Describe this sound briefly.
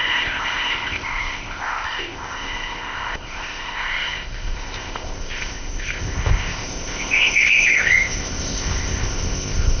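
Blue-throated macaw calling.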